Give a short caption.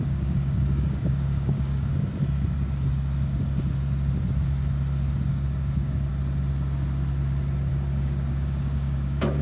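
Doosan DX55 midi excavator's diesel engine running.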